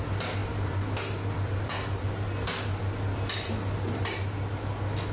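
Butcher's knife being stroked on a sharpening steel: short metallic scrapes repeating about once every three-quarters of a second, over a steady low hum.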